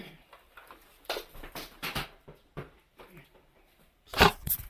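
Handling noises: a few short knocks and rustles, then a louder close rub and bump near the end as the recording phone is taken hold of.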